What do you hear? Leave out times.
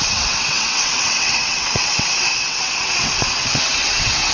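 Steady hissing noise of ongoing work machinery at the site, with a faint high whine held through it and a few soft low knocks.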